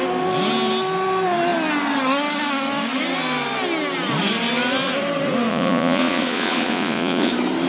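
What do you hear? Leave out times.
Several 1/5-scale petrol radio-controlled race cars lapping together, their small two-stroke engines overlapping and rising and falling in pitch again and again as they accelerate and back off through the corners.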